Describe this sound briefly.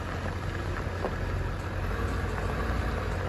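Ford F-450 Super Duty dually pickup's engine running steadily at low speed while it pulls a fifth-wheel camper through a sharp turn, with a few short thumps along the way.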